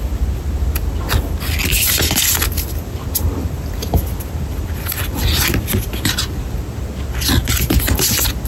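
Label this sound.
photocards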